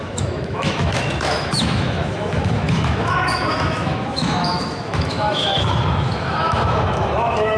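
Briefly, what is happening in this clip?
Volleyball rally in a large echoing gym: sharp slaps of the ball being struck.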